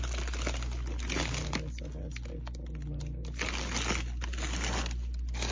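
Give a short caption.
Clear cellophane gift wrap crinkling and crackling irregularly as it is handled.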